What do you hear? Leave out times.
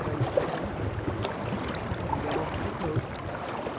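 Lake water lapping at the shore, a steady wash with scattered light clicks and splashes.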